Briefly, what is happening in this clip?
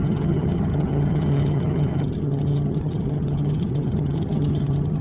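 Steady low rumble inside the cabin of an Airbus A350 airliner in flight.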